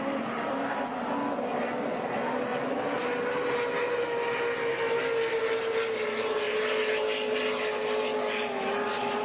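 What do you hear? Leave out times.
Racing powerboat engines running hard at high revs as the boats pass along the course, a loud steady engine note whose pitch drifts slowly up and down.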